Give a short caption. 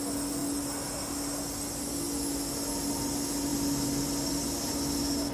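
Metal lathe running and cutting a workpiece held in its chuck.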